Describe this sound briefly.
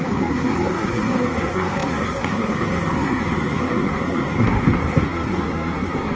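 Bobcat compact track loader's diesel engine running steadily under load as the machine lifts a bundle of logs on its arms.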